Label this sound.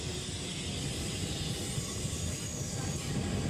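train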